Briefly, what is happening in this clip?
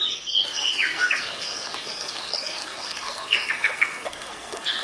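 Birds calling and chirping in the forest over the steady rush of running water from a stream, with a few quick runs of high, rapidly repeated notes.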